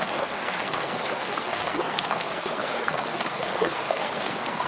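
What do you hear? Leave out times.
A steady, even rushing noise like running water, with faint scattered crackles; it does not change.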